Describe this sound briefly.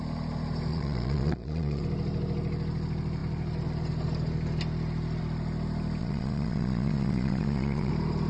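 John Deere 400-series garden tractor engine running steadily, with a few brief sudden dropouts in the sound.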